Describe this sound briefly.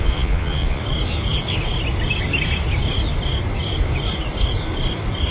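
Insects chirping in a steady, evenly pulsed rhythm.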